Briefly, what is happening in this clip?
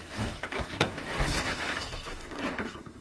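An RV propane/electric absorption refrigerator being worked out of its wall cabinet by hand.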